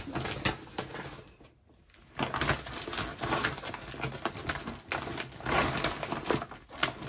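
Clear plastic stamp and die packaging rustling and crinkling as it is handled, in irregular bursts with a short pause about one and a half seconds in.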